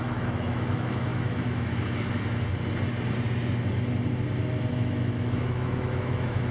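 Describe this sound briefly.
Diesel engines of large Hitachi demolition excavators running steadily, the nearer a ZX490LCH with a 270 kW Isuzu 6UZ1X six-cylinder diesel.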